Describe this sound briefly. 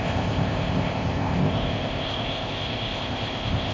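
Interior cabin noise of an E2 series Tohoku Shinkansen train running at speed: a steady rumble with a low hum.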